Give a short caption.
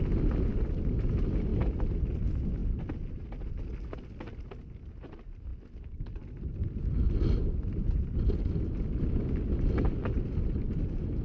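Wind buffeting an action camera's microphone during a fast descent on a Giant Trance full-suspension mountain bike, with the tyres rumbling over loose stones and frequent clacks and rattles from the bike on the rough trail.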